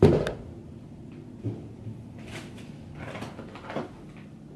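A thump about a quarter-second in, then a few quieter knocks and rustles: shopping items being set down and picked up by hand.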